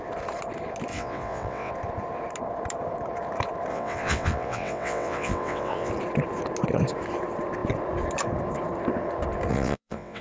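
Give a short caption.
Laptop keys being pressed, a run of clicks over a steady hum. After a sudden cut come scattered clicks and knocks of plastic laptop parts and a battery being handled, over a steady low hum.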